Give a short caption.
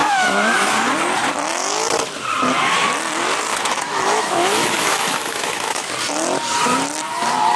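Drift cars at full throttle: engines revving hard, their pitch swinging up and down through the rev range, while the rear tyres squeal and hiss in long slides.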